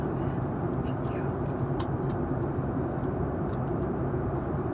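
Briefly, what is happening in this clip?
Steady airliner cabin noise in flight: the drone of the wing-mounted turbofan engines and rush of airflow, heard from a window seat. Faint voices of other passengers come and go beneath it.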